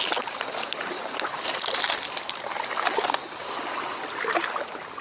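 Small clicks and rustles of hands handling a fishing hook packet and terminal tackle, scattered through the first three seconds or so. After that only a faint steady hiss remains.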